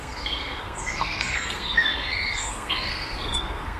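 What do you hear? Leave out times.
Small birds chirping and calling in short, varied phrases.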